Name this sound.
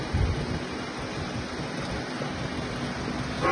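metal handling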